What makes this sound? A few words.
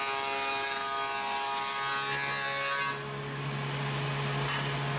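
table saw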